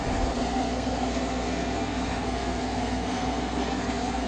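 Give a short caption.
Steady mechanical hum under a constant hiss.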